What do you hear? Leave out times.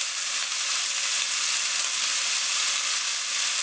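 Chicken thigh frying skin-side down in oil in a frying pan: a steady sizzle with faint taps of wooden chopsticks against the meat and pan.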